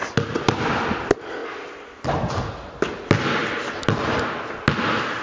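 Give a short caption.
Basketballs bouncing on a concrete floor and hitting the backboard and rim. There are many irregular sharp impacts, each echoing in a large, bare, metal-walled barn.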